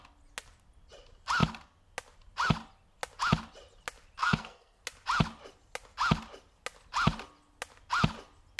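Tokyo Marui compact electric airsoft submachine gun fired in single shots, about ten shots roughly a second apart. Each shot carries a short rising-and-falling whine from the motor, with fainter clicks between shots.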